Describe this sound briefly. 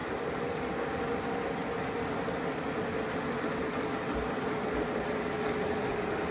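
O gauge model trains running on three-rail track: a steady rolling rumble of metal wheels with a steady hum and many light clicks.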